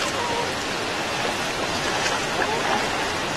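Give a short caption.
Steady outdoor ambient hiss with a few faint, brief chirps or calls scattered through it.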